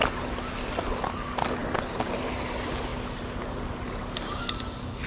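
Spinning reel being cranked to wind in line, a steady low whir with scattered small ticks, over the wash of surf. A wave rushes up the beach near the end.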